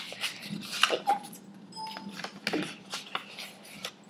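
A folded sheet of paper rustling and crinkling in quick, irregular rustles as it is handled and a fold is opened out by hand.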